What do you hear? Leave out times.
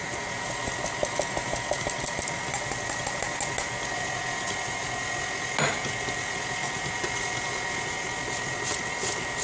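KitchenAid stand mixer running steadily, its beater working thick cake batter in a steel bowl.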